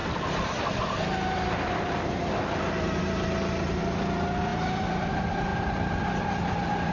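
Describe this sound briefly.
Go-kart engine heard onboard at racing speed.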